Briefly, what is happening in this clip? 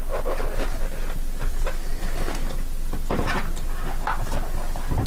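Plastic and foil wrapping on a sealed trading-card box and pack being torn and crinkled by gloved hands. Faint crackling runs throughout.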